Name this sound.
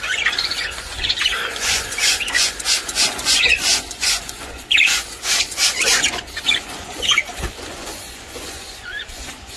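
spray bottle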